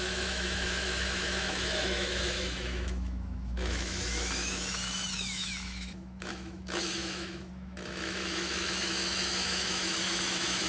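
Corded electric drill running as it bores holes through the plastic panel under the car's rear bumper. The motor speed rises and falls, and it stops briefly twice as the trigger is let off.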